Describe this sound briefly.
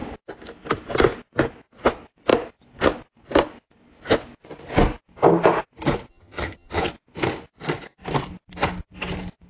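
Plastic shrink-wrap on a pack of juice boxes being slit with a knife and torn away.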